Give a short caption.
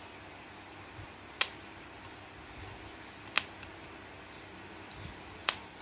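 Homemade capacitor spot welder discharging through its two-pronged probe against a loudspeaker's steel frame.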